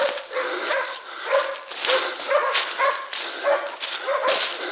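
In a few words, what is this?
hound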